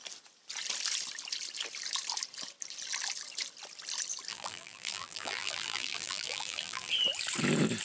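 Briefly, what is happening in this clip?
Shallow forest stream trickling over stones while hands scoop water from it to drink, with small splashes and clicks.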